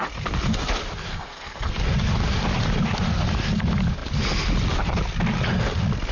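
Mountain bike rolling down a wet, leaf-covered dirt trail: tyres running over leaves and stones, with a few sharp knocks. Wind buffets the helmet-mounted camera's microphone, a low rumble that grows strong about one and a half seconds in.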